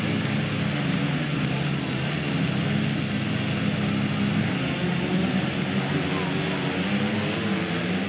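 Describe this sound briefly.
Many small motocross bike engines revving together at a starting gate and on the track, their pitches rising and falling over one another.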